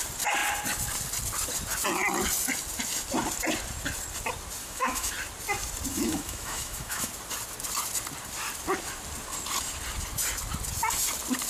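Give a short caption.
Two dogs at play, a puppy and a husky-type dog, making scattered short yips and barks among scuffling on bare dirt.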